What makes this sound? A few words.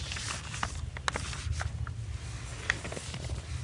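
paper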